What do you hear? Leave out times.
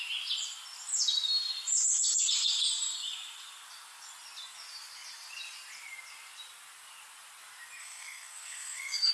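Birds chirping and trilling in several short bursts.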